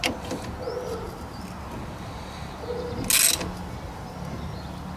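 Ratchet wrench clicking in a short burst about three seconds in as its handle is swung back, while it turns the nut on a bolt that presses a brake caliper piston back into its bore. Birds call faintly in the background.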